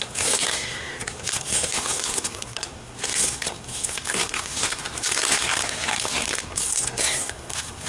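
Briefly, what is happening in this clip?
Paper and cellophane packaging crinkling and rustling as craft supplies are handled.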